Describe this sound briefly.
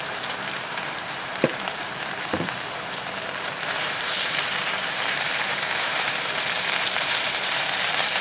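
Water spinach sizzling as it is stir-fried in hot oil and chili paste in a pan.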